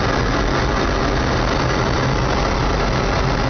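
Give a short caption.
Steady, loud rumble and hiss of a Boeing 777 flight simulator's cockpit sound, its reproduced engine and airflow noise running unchanged throughout, with faint voices at times.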